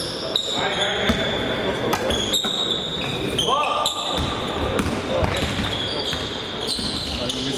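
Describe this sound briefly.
Basketball game in a large hall: the ball bouncing on the hardwood court with many sharp knocks, short high squeaks of basketball shoes, and players and spectators shouting.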